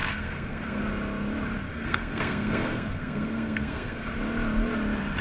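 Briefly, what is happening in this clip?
Can-Am Renegade 1000 ATV's V-twin engine running under race throttle, its pitch rising and falling again and again as the throttle is worked, with a few short knocks and scrapes.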